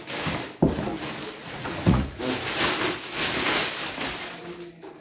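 Plastic packing bag rustling and crinkling as an embroidery machine is pulled out of it and out of its cardboard box, with sharper knocks about one and two seconds in; the rustling eases off near the end.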